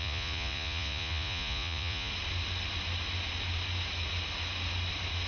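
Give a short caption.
Light high-wing airplane's engine and propeller running at a steady power setting on approach, a constant loud drone with a strong low hum and a steady higher hiss.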